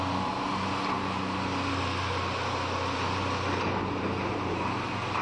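Construction-site machinery engine running steadily: a low, even hum over a wash of noise, with a few faint knocks.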